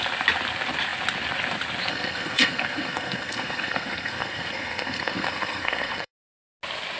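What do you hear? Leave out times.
Fish stewing in coconut milk in a pan over a wood fire, simmering with a steady hiss. A few sharp snaps cut through it.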